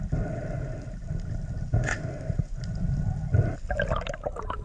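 Underwater noise picked up by a camera in its housing: a steady low rumble of water with faint steady tones. A single sharp click comes about two seconds in, and crackling, bubbling sounds start near the end.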